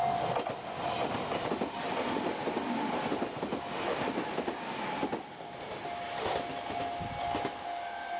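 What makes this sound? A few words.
level crossing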